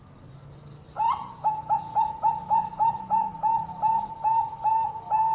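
Bangkok-type zebra dove (perkutut) singing: about half a second in, a rapid run of roughly fifteen short cooing notes, about four a second, ending in one longer drawn-out coo.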